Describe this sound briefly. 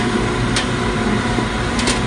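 500 kg ribbon mixer running, its motor and gear drive turning the ribbon agitator in the trough: a steady hum with scattered sharp ticks.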